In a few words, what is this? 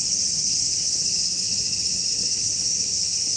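insects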